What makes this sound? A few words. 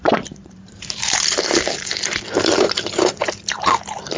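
chewing food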